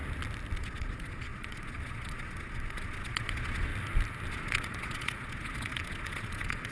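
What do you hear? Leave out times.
Skis sliding over snow.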